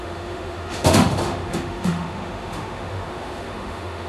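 A door being moved: a short scraping rattle about a second in, then a few lighter clicks.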